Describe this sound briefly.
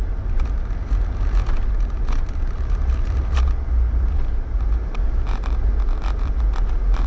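Vehicle driving at low speed: steady low rumble of engine and road noise, with a few faint ticks and rattles.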